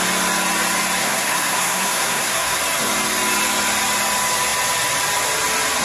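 Handheld hair dryer running steadily, a rush of blown air with a low hum in it that fades in and out.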